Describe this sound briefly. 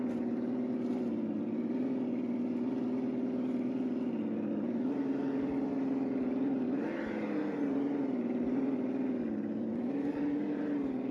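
Electric motor and gear drive of a 1/8-scale RC crawler whining as it drives over rough ground, its pitch dipping and rising with throttle and load.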